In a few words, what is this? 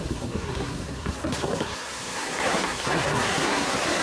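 wind noise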